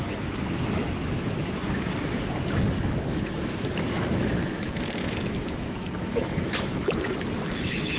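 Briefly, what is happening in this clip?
Wind buffeting the microphone over small waves lapping at a boat, a steady low rushing.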